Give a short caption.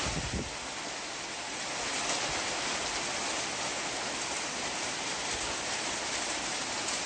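Strong wind rushing through banana and palm leaves, a steady hiss of thrashing foliage.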